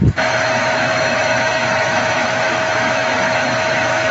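Solar pump inverter (INVT variable-frequency drive) for a 5 hp solar water pump running: a steady hiss with a steady mid-pitched whine over it. After a brief low rumble at the very start, the sound changes abruptly to this about a third of a second in.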